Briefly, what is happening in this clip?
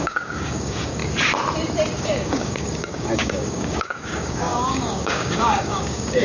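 A pickleball rally.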